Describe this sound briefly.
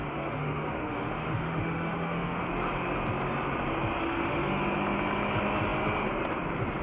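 Steady engine and road noise of a car heard from inside the cabin: a low hum over even tyre noise, growing slightly louder.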